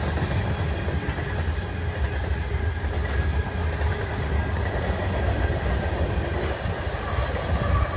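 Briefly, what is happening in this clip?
Long freight train of covered hopper cars rolling past: a steady rumble and clatter of wheels over the rail joints.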